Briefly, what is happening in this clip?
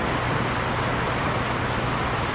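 Heavy rain falling steadily: an even, continuous hiss with no breaks.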